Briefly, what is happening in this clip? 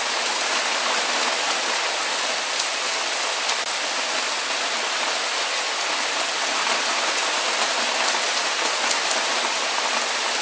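Steady rain falling: an even hiss of many small drops, unchanging throughout.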